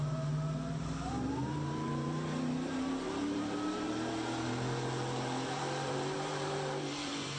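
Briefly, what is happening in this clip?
Callaway-supercharged 6.2-litre V8 of a GMC Yukon Denali making a full-throttle pull on a chassis dyno, on a freshly revised tune.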